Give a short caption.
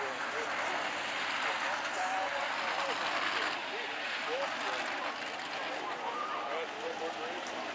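A field of dirt-track modified race cars running at caution pace, a steady engine noise, with grandstand crowd chatter over it.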